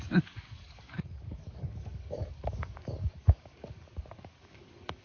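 Footsteps on a wet gravel path: a run of uneven steps, the loudest one a little past halfway.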